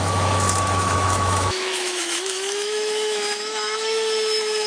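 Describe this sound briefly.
Atlas 80-volt battery-powered self-propelled lawn mower running while mowing dry grass: a steady motor-and-blade hum with a rushing cutting noise.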